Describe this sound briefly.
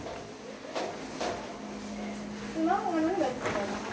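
Indistinct voices in the background, with scattered knocks and rustling as bags and luggage are handled.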